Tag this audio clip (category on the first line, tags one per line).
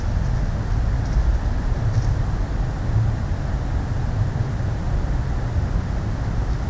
Soundscapes > Nature
soundscape
artistic-intervention
natural-soundscape
sound-installation
Dendrophone
modified-soundscape
phenological-recording
nature
data-to-sound
weather-data
raspberry-pi
field-recording
alice-holt-forest